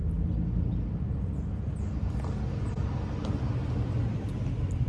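Steady low hum and rumble of a running motor, even throughout, with a few faint light ticks over it.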